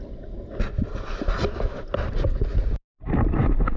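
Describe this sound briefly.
Muffled underwater water noise around a diving camera as a spearfisher swims: gurgling and sloshing with irregular knocks against the housing.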